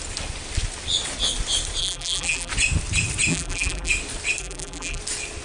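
A bird calling a series of short repeated notes, about three a second, that step down in pitch partway through. Light thumps and taps sound underneath.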